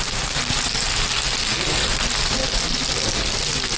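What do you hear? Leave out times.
Tomahawk steak searing on a hot flat-top griddle: fat and melted butter sizzle steadily with scattered small pops as butter is ladled over the meat.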